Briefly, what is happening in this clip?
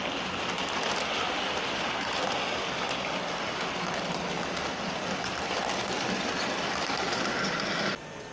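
00 gauge model train running past close by.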